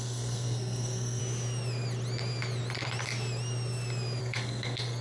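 A faint, thin whistle of air drawn through a vape cartridge's mouthpiece, falling slowly in pitch over the first two to three seconds. It is followed by a few small clicks and pops, over a steady low hum.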